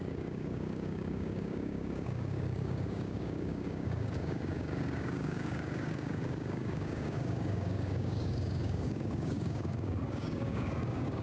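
Motorcycle engine and road noise while riding along a city street: a steady low rumble that grows a little louder about two seconds in.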